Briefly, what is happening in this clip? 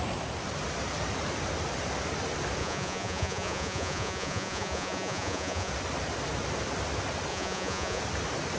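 Creek water pouring over a low weir into a churning whitewater pool.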